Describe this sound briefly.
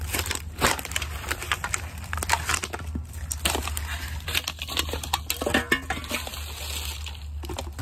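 Gloved hands rummaging through litter and brush.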